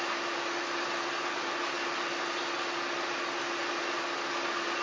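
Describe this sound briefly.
Horizontal metal-cutting bandsaw switched on and running with a steady whir, its blade cutting through square steel tube.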